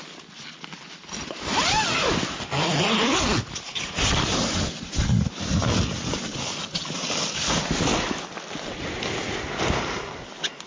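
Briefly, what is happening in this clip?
Tent door zipper being pulled open, with rustling of nylon tent fabric and gear being shifted about.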